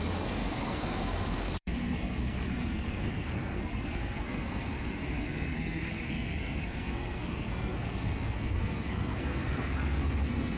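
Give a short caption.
Steady outdoor background noise with a low rumble and an even hiss, no distinct bird calls standing out.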